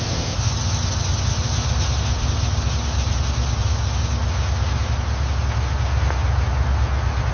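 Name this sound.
spray gun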